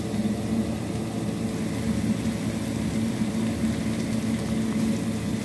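Stir-fry of bitter gourd, tempeh and anchovies sizzling in a wok on a gas burner, a steady frying hiss with a steady low hum underneath.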